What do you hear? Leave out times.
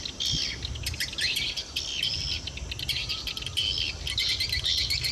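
Swiftlet calls from the bird house's tweeter speakers, tested as a lure sound: a dense, rapid twittering and chirping that continues without a break.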